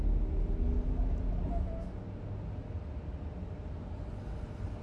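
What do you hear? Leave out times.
Frankfurt type R low-floor tram's electric traction drive.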